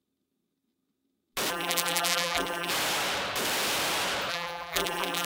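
Short-barrelled AR-15 rifle with its standard buffer weight fired four times, starting about one and a half seconds in, the shots about a second apart with a slightly longer pause before the last. Each shot is very loud and rings on with a long echo in an indoor range.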